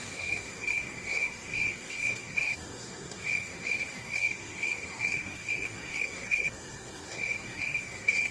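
Insect chirping in a steady rhythm, about two short high chirps a second, pausing briefly twice, over a steady background hiss.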